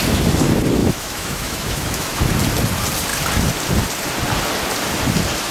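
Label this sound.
rain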